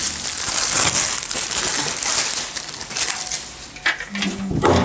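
Packaging crinkling and rustling in irregular handfuls as a laptop stand is unwrapped from its box.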